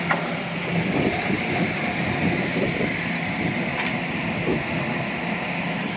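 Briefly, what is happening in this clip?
Metro-North M7A electric multiple-unit train standing at the platform with its doors open, its onboard equipment giving a steady low hum, with a few small clicks.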